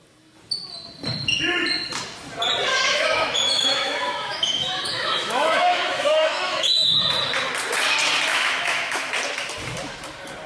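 Live basketball play on a hardwood gym court: sneakers squeaking, the ball bouncing, and players and spectators calling out, echoing in the hall. It starts almost silent and picks up about a second in.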